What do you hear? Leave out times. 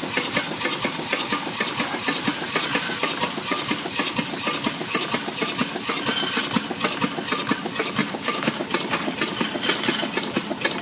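A 1920s American Blower Co. vertical 7x7 double-acting steam engine running on a test run, turned by a flat belt from a tractor.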